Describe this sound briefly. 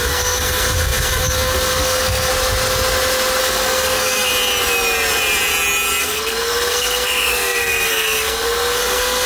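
Small high-speed power tool running with a steady whine and a rasping grind as it cuts into material.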